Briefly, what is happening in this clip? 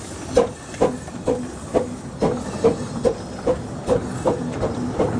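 Steam locomotive Whillan Beck of the 15-inch-gauge Ravenglass & Eskdale Railway.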